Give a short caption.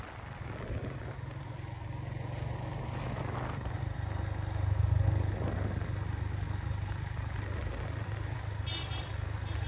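Suzuki GS150 motorcycle's single-cylinder four-stroke engine running on the move as a steady low hum that swells louder a few times.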